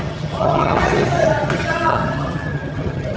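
Raised voices shouting at ringside during a boxing bout, in several short calls over a steady background of crowd noise.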